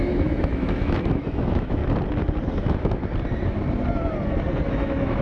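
TRON Lightcycle Power Run launched roller coaster train racing along its track at speed, with a steady rush of wind over the microphone.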